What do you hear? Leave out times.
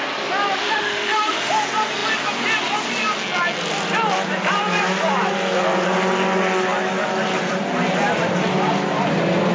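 Several four-cylinder sport compact race cars running in a pack on a dirt oval. Their engines rise and fall in pitch, overlapping, as they rev through the corners and down the straights.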